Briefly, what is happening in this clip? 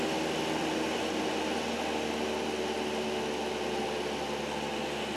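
Cabin noise of a light high-wing single-engine airplane with the engine throttled back to idle for a power-off stall, under a steady rush of air.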